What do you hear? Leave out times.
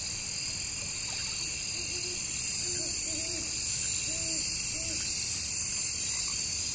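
Crickets and other insects trilling steadily in a high, layered chorus.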